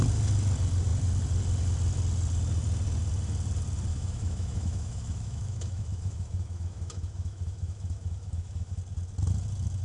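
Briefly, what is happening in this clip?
Harley-Davidson Iron 883's air-cooled V-twin engine running.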